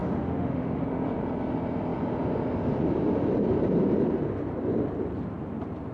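Lexmoto LXR125's single-cylinder four-stroke engine running under way, with a steady rumble mixed with wind noise; the engine note swells about three to four seconds in, then eases off near the end.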